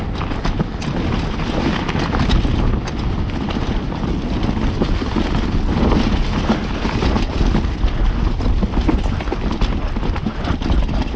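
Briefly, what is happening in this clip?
Mountain bike ridden fast over a rooty dirt trail: continuous clatter and rattle of the bike over roots and bumps, with tyre noise and wind rumble on the action-camera microphone.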